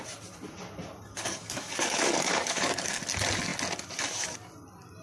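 Dry rustling and crackling with many small clicks, loudest from about one and a half to four and a half seconds in: hands handling sugar cubes in their box before adding them to the dry yeast.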